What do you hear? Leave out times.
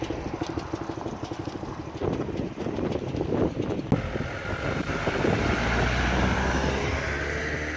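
Mopeds riding along, their engines running steadily.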